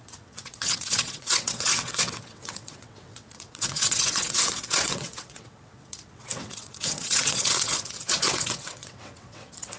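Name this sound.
foil wrapper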